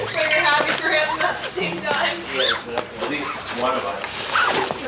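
Voices of people talking, with a sharp click just before the end.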